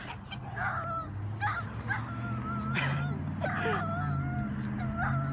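A dog whining in a string of short, wavering high cries over a steady low hum; it is excited at the sight of another dog and wants to greet it.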